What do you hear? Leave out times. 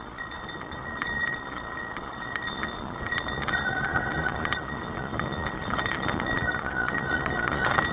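Mountain bike rolling over a rough dirt trail: tyres crunching and the bike rattling, with wind rushing over the helmet camera's microphone. The noise grows steadily louder as the bike gathers speed.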